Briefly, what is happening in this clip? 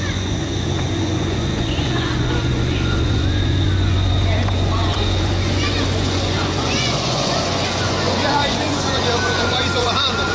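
Street traffic: a vehicle engine passes close by.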